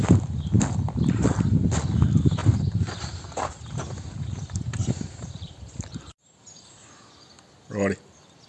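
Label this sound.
footsteps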